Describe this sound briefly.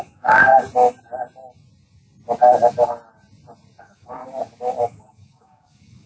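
A man's voice coming through a video call in short, broken bursts of speech with pauses between them; the call audio is compressed and garbled enough that it comes across croaky.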